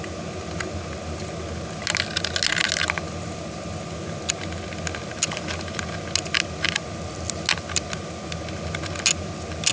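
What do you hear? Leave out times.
Airsoft AK47 parts being handled and fitted together on a wooden workbench: irregular sharp clicks, knocks and light clatter of metal and plastic pieces, coming in clusters, over a faint steady hum.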